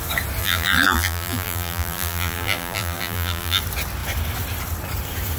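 A dog gives one short yelp about half a second in, over a steady low rumble.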